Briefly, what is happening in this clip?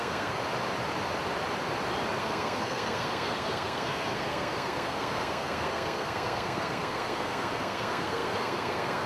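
Steady rush of a shallow torrent running over a stony bed.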